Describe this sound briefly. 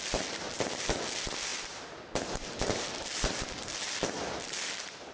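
Two Vuurwerkmania Unabomber firework cakes firing together: shot after shot launching, each breaking into a dense crackling burst, so that the crackle runs on almost without a break. The firing rate of each cake is on the slow side.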